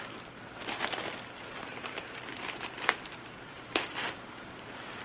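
Packaging crinkling and rustling as a clothing item is unwrapped and handled, with two sharp crackles a little past the middle.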